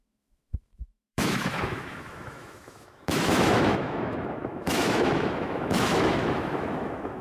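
Two pairs of short low thumps, then four aerial firework shells bursting, about one and a half seconds in and then roughly every one and a half seconds, each a sudden bang trailing off over a second or more.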